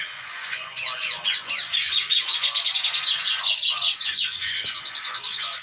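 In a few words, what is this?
parakeet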